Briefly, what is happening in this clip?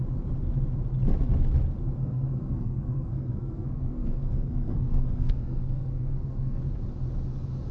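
A car driving along a road.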